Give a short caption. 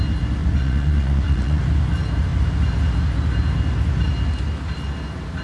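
Freight train tank cars rolling past close by: loud, steady wheel-on-rail noise with clickety-clack over the rail joints.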